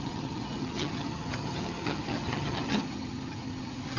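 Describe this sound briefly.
JCB 3DX backhoe loader's diesel engine running.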